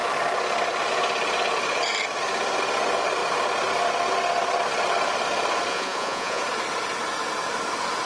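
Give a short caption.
Axminster Workshop AW405FS scroll saw running steadily, its reciprocating blade cutting a small spiky shape out of thin wood.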